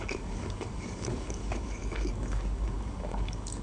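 Close-miked chewing with the mouth closed: soft, sparse wet mouth clicks and smacks.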